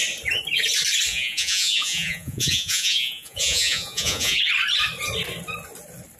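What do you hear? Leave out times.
A flock of budgerigars chattering and chirping, with the flapping of wings as birds fly in and land.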